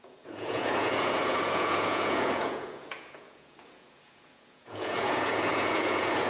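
Domestic electric sewing machine stitching a seam in black jacket fabric, in two runs of about two seconds each with a pause between them.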